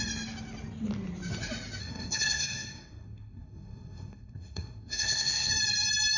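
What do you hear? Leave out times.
Goat kids bleating.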